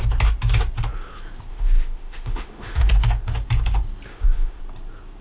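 Typing on a computer keyboard: a run of irregular keystrokes with dull thuds as a word is entered, then a single sharper click near the end.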